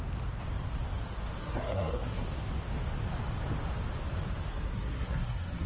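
Wind buffeting the microphone over the steady wash of surf breaking on a beach. A brief falling tone sounds about one and a half seconds in.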